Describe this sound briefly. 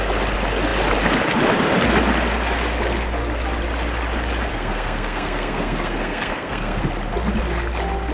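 Small sea waves washing and splashing against the rocks of a breakwater, a steady rush of water.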